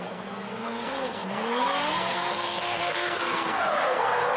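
A drifting car's engine revs up, rising in pitch about one and a half seconds in, then its tyres squeal loudly as the car slides sideways across the asphalt.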